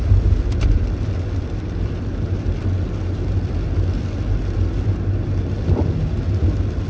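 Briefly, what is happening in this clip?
A car driving on rain-wet streets, heard from inside the cabin.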